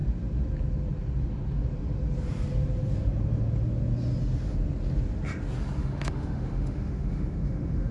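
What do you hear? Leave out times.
Inside a small car driving on a wet road: steady low rumble of the engine and tyres, with a few faint clicks.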